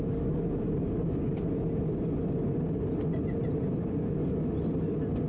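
Steady low rumble of an Airbus A320-216's engines and rushing air, heard from inside the passenger cabin while the airliner descends on approach.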